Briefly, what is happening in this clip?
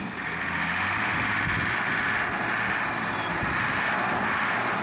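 Off-road 4x4 engine running as the vehicle drives along a track.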